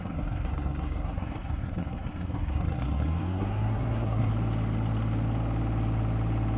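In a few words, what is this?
tractor engine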